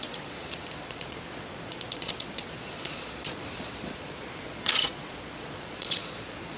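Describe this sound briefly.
Small plastic toy parts clicking as a tiny figure is fitted together by hand: scattered light clicks.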